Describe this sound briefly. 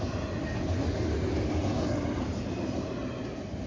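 Double-stack intermodal train's well cars rolling past at speed, a steady rumble and clatter of steel wheels on rail.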